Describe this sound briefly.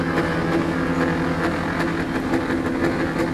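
Chromatic button accordion playing soft, sustained chords.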